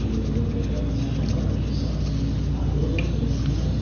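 Salt shaken from a shaker onto potato salad: a fine, rapid patter of grains rattling out for the first two and a half seconds, then a faint click or two.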